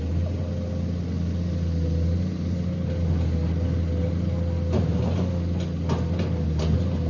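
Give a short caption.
Steady diesel engine drone of a Komatsu PC210 hydraulic excavator loading a dump truck.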